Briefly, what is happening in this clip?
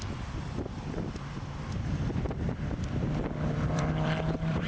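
Lamborghini Gallardo's V10 engine accelerating past.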